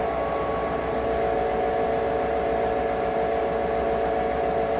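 Diesel locomotive engine running steadily, heard from inside the engine room: a low rumble with a steady whine on top.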